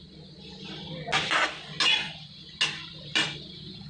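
A steel spoon stirring cluster beans and potatoes in a metal kadhai, clinking and scraping against the pan about five times in the second half, the loudest stroke near the end.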